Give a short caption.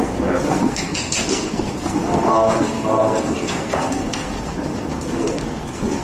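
A horse's hoofbeats on the sand footing of an indoor arena as it trots and canters.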